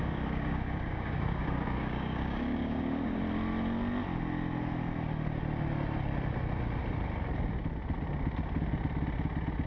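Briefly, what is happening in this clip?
Yamaha YZ450F dirt bike's single-cylinder four-stroke engine running under way.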